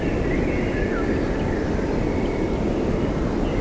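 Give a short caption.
Nature ambience of chirping animal calls: stretches of many quick, repeated chirps over a steady hiss, alternating with a steady high-pitched trill.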